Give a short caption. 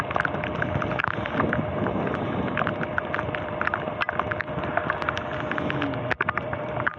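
Sur-Ron X electric dirt bike cruising on a wet road: a steady rush of wind and tyre noise with an even electric motor whine, and frequent sharp ticks throughout.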